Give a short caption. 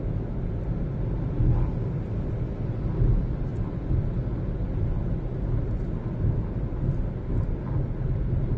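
Car driving along the road: steady engine and road noise, heavy in the low end, with a few small bumps.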